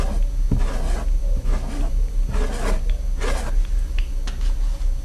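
Paint-loaded bristle brush scraping on a canvas in a series of short strokes, as oil paint is brushed upward in lines.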